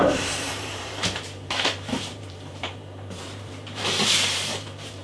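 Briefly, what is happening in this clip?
Beer bottles and their cardboard shipping box being handled.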